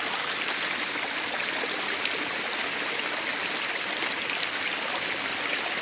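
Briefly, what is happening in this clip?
Small stream running and splashing down a low rocky cascade: a steady, even sound of falling and trickling water.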